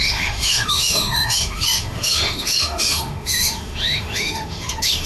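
Animal calls: many short, high chirps and squawks that rise and fall in quick succession, with noisy rustling bursts between them.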